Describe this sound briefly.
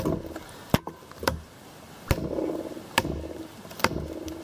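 Condor Pack Golok, a compact machete-style chopper, chopping into a log.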